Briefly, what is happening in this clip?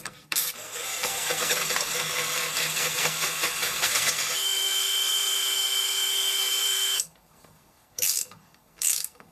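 A ratchet wrench clicks in quick, uneven runs as bolts are turned on a metal lathe's leadscrew end bracket.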